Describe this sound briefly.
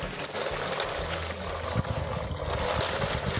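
Plastic toy trucks, linked by a cord into a train, with their wheels rolling and scraping over rough concrete: a steady gritty rattle.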